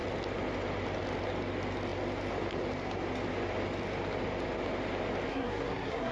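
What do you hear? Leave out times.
Inside a moving bus: steady engine and road noise with a low hum and a few faint ticks.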